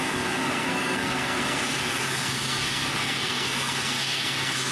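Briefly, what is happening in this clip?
Claas Jaguar forage harvester and the tractors running beside it working flat out while chopping maize: a steady, dense engine and machinery din with a held engine tone.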